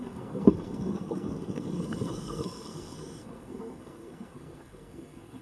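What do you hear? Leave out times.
Scuba diver breathing through a regulator underwater.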